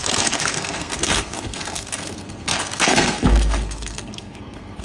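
Plastic poly mailer bag crinkling and rustling in the hands as its clear tape is pulled off, in uneven bursts, with a louder burst about three seconds in before it goes quiet near the end.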